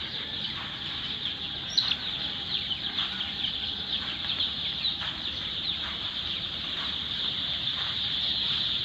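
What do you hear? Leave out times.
A large flock of four-day-old chicks peeping in a dense, steady high-pitched chorus.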